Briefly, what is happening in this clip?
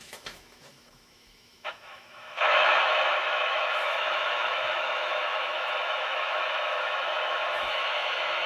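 Static from a Realistic TRC-474 CB radio's speaker.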